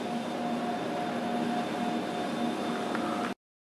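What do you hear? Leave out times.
Flour mill machinery running.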